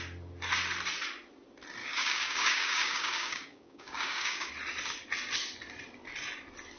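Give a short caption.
Baking paper rustling and crinkling as it is handled and laid on a metal baking tray, in a string of bursts with short pauses between them.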